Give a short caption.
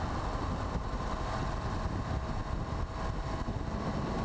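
Car driving slowly behind a skateboarder: steady engine and tyre noise on asphalt, with a faint tone that slowly drifts up and down as the speed changes.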